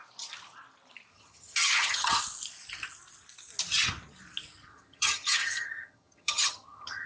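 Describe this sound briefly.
A long-handled metal ladle stirring and scraping through wet turkey curry in an iron kadai, in scattered scrapes and knocks. Birds chirp in between.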